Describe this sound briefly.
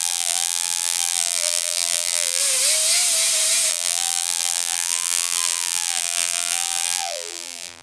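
Right-angle air grinder with a sanding disc grinding down a brazed repair on a step pulley: a hissing whine whose pitch sags as it is pressed into the work.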